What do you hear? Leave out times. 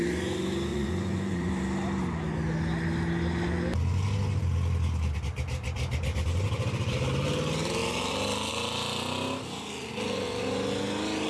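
Car engines accelerating hard. The pitch climbs, breaks and drops several times as the cars rev up through the gears.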